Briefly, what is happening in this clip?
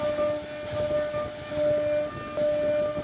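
CNC router spindle whining steadily as a small carving bit cuts grooves into a solid wood panel.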